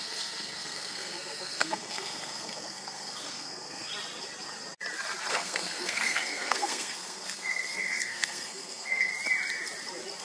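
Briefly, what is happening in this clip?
Forest ambience with a steady high-pitched drone throughout.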